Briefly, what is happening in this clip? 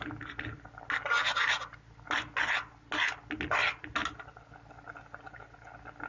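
Metal spoon scraping against the bottom and sides of a metal pot while stirring instant noodles in broth.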